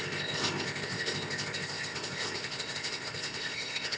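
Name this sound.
punch press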